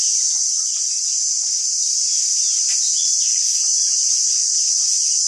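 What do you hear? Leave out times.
A steady, high-pitched insect drone.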